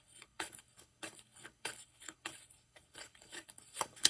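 A deck of tarot cards being shuffled by hand: faint, irregular soft snaps and slides of the cards, a few each second.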